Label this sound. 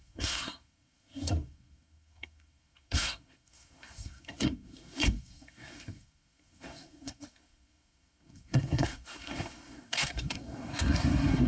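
car starter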